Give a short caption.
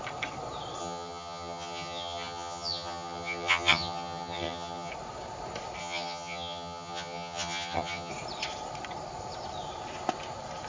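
Birds calling in quick groups of three or four falling chirps over a steady faint background hum, with scattered sharp clicks and light knocks from bamboo poles being handled and binding wire being twisted with a hooked rod at a bamboo joint.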